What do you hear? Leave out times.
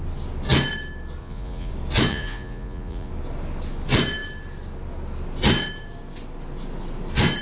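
Green gas airsoft pistol (Glock 19 replica) firing plastic BBs.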